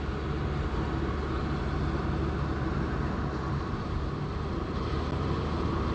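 Steady hum and rumble of a motor vehicle driving along a road, engine and tyre noise with no sharp events.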